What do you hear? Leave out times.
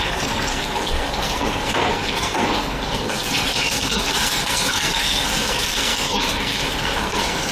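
An egg frying in a pan on the hob, a steady hiss of sizzling.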